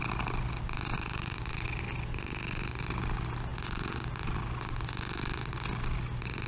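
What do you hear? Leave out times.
Domestic cats purring, a steady rhythmic rumble.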